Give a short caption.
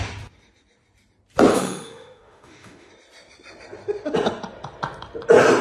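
Foam pool noodles smacking during a whack game.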